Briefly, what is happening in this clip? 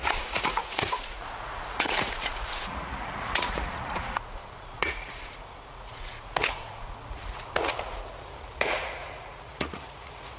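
Firewood being split with an axe: repeated chopping strikes and wood cracking apart, with split pieces clattering onto dry leaves.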